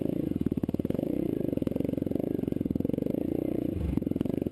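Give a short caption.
Enduro motorcycle engine running under load up a steep rocky trail, its pitch rising and falling with the throttle. A few sharp knocks come through as the bike jolts over loose rocks.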